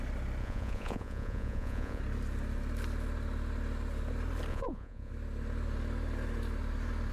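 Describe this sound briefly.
BMW R 1250 GS's boxer-twin engine running at low revs on a dirt track, a steady low rumble.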